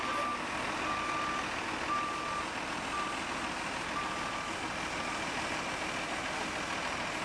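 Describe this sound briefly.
Diesel engines of an Ingersoll-Rand PF-3200 asphalt paver and a dump truck running steadily while the truck tips asphalt into the paver's hopper.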